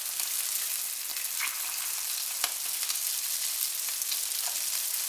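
Rice-paper spring rolls sizzling as they shallow-fry in hot seed oil in a frying pan: a steady hiss with a few scattered pops.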